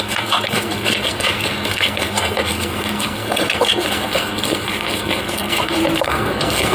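A hand kneading spice-coated pieces of pork in a stainless steel bowl: a quick, irregular patter of wet squelches and small knocks of meat against the steel.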